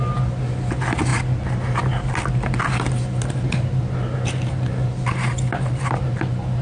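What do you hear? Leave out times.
Stiff plastic card holders (top loaders) clicking and crinkling against each other as a hand flips through a stack of them, in irregular light clicks, over a steady low hum.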